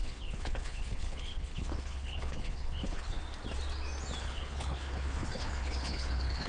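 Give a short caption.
Footsteps walking at a steady pace on a paved lane.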